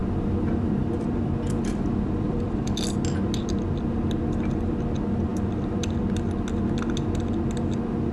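Scattered small metallic clicks and clinks as steel washers and lock nuts are placed onto the bolts of an aluminium brake master cylinder adapter plate and spun on by hand, over a steady low hum.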